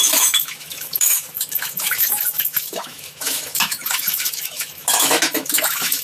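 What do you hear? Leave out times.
Steel utensils being hand-washed in a karahi of water: irregular splashing and pouring of water, with metal dishes clinking and scraping against each other and the pan.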